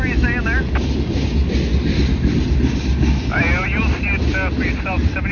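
Freight train of boxcars rolling slowly past: a steady low rumble of wheels on rail.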